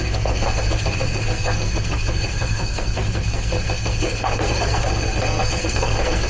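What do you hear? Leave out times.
Wooden treadle spinning wheel running steadily while plying yarn.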